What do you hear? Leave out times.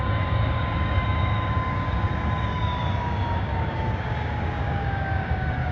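Boeing 747-300 jet engines running at low power, giving a steady high whine over a low rumble.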